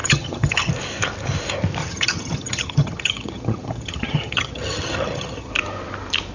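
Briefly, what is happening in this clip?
Close-miked chewing and lip smacking of chicken curry and rice, with frequent sharp wet mouth clicks.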